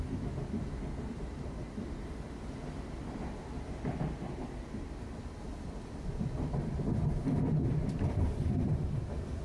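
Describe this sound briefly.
Cabin running noise of a Siemens Desiro class 350 electric multiple unit on the move.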